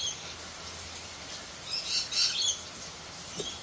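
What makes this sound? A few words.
rain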